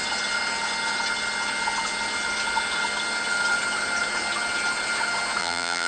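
Belt drive of a motorised camera slider, driven by a small 12-volt electric motor through belts and pulleys, running at a constant speed as the carriage slides along Igus drylin rails. It makes a steady whine of several fixed pitches over a light hiss, and it runs quite smoothly.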